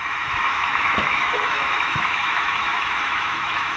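An audience applauding: a dense, steady wash of many hands clapping that eases off slightly near the end.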